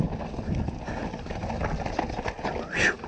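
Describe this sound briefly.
2018 Canyon Torque CF9 Pro mountain bike descending a trail, heard from a helmet chin-mounted camera: tyres rolling over dirt and rocks with constant small knocks and rattles from the bike, and wind on the microphone.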